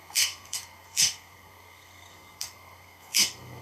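Five sharp, short clicks at uneven spacing, three of them loud, over a faint steady background hum.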